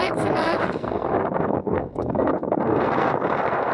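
Strong wind buffeting the camera's microphone, a loud, continuous rushing rumble that flutters in level.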